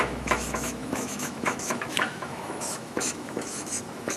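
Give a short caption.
Marker pen writing numbers on a flip-chart pad: a quiet run of short strokes against the paper.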